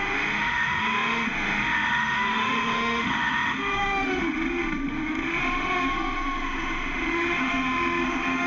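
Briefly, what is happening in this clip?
BMW S 1000 RR inline-four sportbike engine at racing revs.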